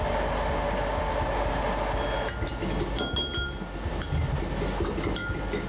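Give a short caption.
A metal fork beating an egg in a ceramic bowl.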